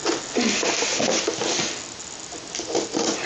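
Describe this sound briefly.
Folding camping knife slitting the packing tape on a small cardboard box: faint, irregular scratches and ticks of the blade on tape and cardboard.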